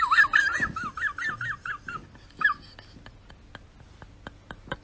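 An animal's high, fast-wavering whining cry for about the first three seconds, followed by a run of light, evenly spaced clicks, about four a second.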